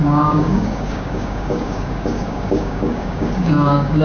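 Marker writing on a whiteboard: a run of short strokes and taps of the tip against the board. A man's voice is heard briefly near the start and again near the end.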